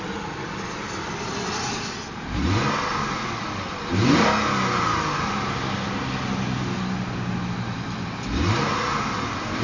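2013 Lexus GS350 F-Sport's 3.5-litre V6 revved in Park, heard from the driver's seat: the revs rise sharply about two and four seconds in, hold steady near 3,000 rpm, then rise twice more near the end. It has a more pronounced tone from the F-Sport's tuned exhaust.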